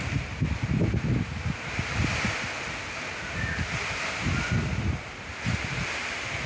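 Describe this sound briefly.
A steady hiss.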